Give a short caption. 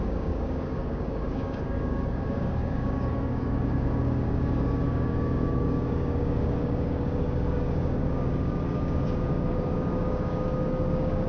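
Diesel engine of a 1998 MAN NG 262 articulated city bus accelerating, heard from inside the passenger cabin.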